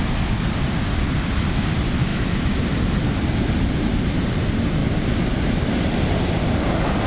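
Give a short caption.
Ocean surf: rows of waves breaking and washing in, a steady, dense wash of noise heaviest in the low end.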